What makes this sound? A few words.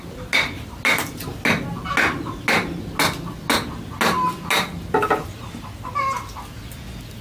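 clicks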